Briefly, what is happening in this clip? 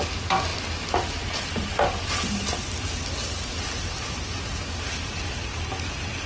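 Smoked sausage and cubed pork frying in hot oil in a pot, with a steady sizzle as the meat browns. A spoon clacks against the pot now and then as the meat is stirred, several times early on and in small clusters later.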